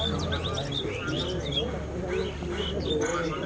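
Birds chirping in short, quick sweeping notes, with cooing underneath.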